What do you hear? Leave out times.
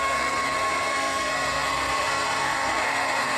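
Handheld hair dryer running steadily, drying a freshly bathed chicken.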